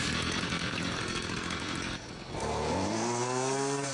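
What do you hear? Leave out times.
Petrol string trimmer's two-stroke engine.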